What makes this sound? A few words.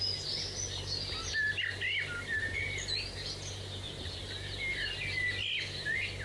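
bird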